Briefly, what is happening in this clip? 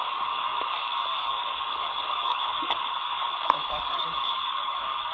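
Steady, dense high chirring of a night insect chorus.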